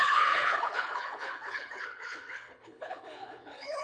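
People bursting into excited laughter and cheering, starting abruptly with a loud yell, then a high-pitched held squeal near the end.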